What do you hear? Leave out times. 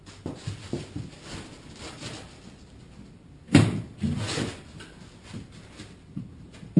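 Irregular knocks and thumps of a person moving about on his knees on an OSB floor inside a hollow wooden box and handling the foam panels.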